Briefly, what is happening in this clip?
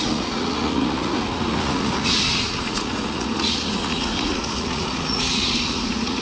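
A 12-wheel heavy truck's diesel engine runs with its pitch shifting up and down as it works through a sharp turn.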